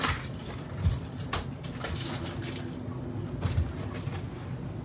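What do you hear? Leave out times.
Trading-card pack wrapper being torn open and handled.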